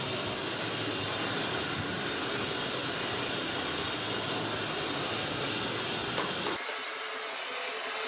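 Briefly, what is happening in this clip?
Crucible furnace burner running with a steady rushing hiss while bronze melts in the crucible.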